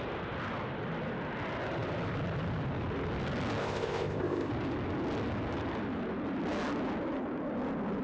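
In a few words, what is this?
jet engine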